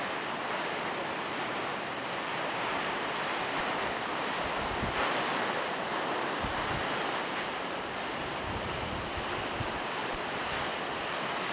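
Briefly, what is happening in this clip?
Steady rushing noise of wind outdoors.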